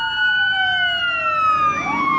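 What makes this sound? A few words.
fire truck siren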